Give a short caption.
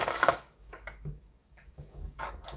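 Typing on an aigo A100 mechanical keyboard.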